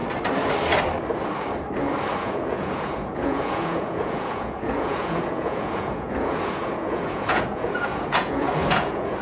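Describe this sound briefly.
Gang saw of a Dutch wind-powered sawmill: a frame of several vertical blades cutting through a log, rasping in a steady rhythm of strokes as the frame runs up and down.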